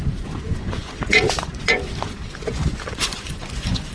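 Footsteps on a paved path, with two short, sharp pitched sounds about a second and a half and two seconds in, the loudest things heard.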